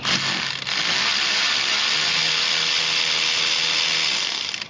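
Cordless power driver running steadily for about four and a half seconds, starting and stopping sharply, as it spins out the Torx T30 fastener holding a manifold absolute pressure sensor.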